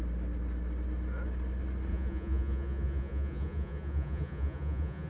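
1968 milk truck's engine running at low speed, heard from inside the cab as the truck is driven slowly. The engine note steps up a little about two seconds in.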